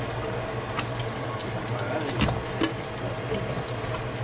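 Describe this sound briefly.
Seasoned pork rib pieces frying in a nonstick pan with a steady sizzle, while metal tongs click and tap against the pan several times as the pieces are moved and set down.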